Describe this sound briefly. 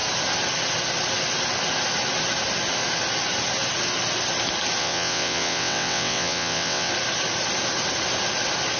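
Steady hiss of a compressed-air mist coolant nozzle spraying onto a drill in a CNC mill, with the mill's spindle running underneath at an even level.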